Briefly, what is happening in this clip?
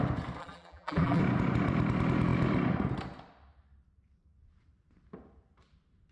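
Old Poulan two-stroke chainsaw pull-started on mixed gas poured straight into the cylinder.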